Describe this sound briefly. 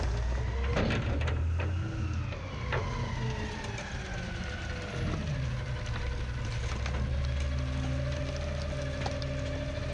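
Garbage truck running: a steady low engine rumble under a pitched mechanical whine, with scattered knocks and thumps.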